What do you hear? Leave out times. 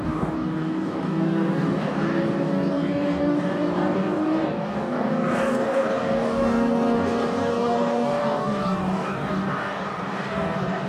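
Race car engines at high revs lapping the circuit, more than one at once. Their notes climb through each gear and drop at every upshift.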